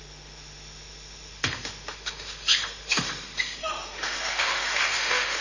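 Celluloid table tennis ball clicking sharply off bats and table in a quick rally, about eight hits in under two seconds. From about four seconds in, a crowd applauds, growing louder.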